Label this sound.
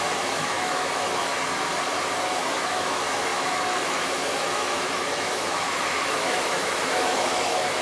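hair dryer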